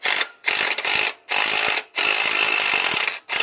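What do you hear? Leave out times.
Cordless power tool undoing the bolt of the drive-belt tensioner pulley on a BMW N47/N57 engine.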